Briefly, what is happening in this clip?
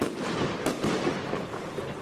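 Category II compound fireworks battery firing: about six sharp shot reports at uneven spacing, with a steady hiss between them as the gold-tailed bursts open.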